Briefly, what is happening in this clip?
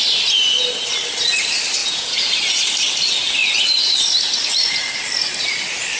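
Birdsong ambience.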